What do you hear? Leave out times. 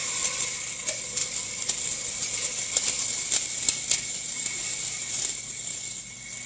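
Kubota GL338 tractor running a rear-mounted flail mower through grass, a steady mechanical whine with many scattered sharp ticks.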